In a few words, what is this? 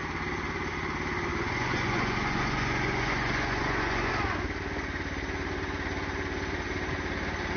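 go-kart engine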